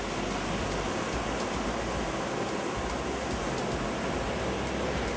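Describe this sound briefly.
North Sea surf breaking on a sandy beach: a steady rushing wash of waves and foam.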